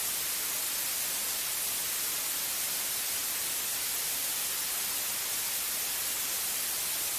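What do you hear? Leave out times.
Steady white noise: an even, unchanging hiss, brightest in the high end, played as a sleep aid for a newborn.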